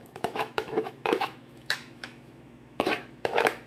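Chopped green bell peppers and onion tumbling out of a plastic container into a frying pan: a run of light clattering taps, with a denser flurry about three seconds in.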